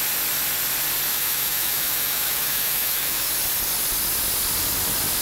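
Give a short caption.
Vacuum cleaner running loudly and steadily, its suction driving a one-cylinder Lego vacuum engine.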